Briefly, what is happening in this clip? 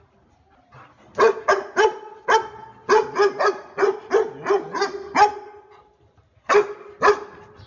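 A dog barking over and over in quick runs of several sharp barks, with short pauses between the runs.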